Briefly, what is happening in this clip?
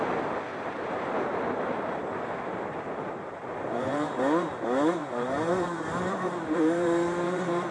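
Two-stroke Honda CR125 dirt bike engine, heard from the rider's helmet camera, revving up and down as it runs through the gears.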